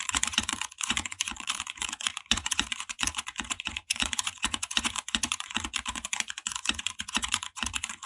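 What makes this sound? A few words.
mechanical keyboard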